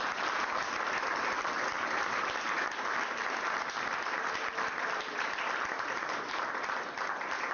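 A roomful of people applauding, dense clapping that dies away near the end.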